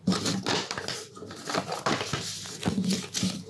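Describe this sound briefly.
Sheets of coloured paper rustling and crackling as they are folded accordion-style and the creases are pressed flat by hand, in irregular bursts with a few short pauses.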